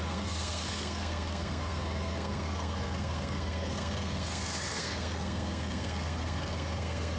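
Steady loud drone of a running paper-pulp egg tray production line: pulping and pump motors, with short hissing bursts about four seconds apart.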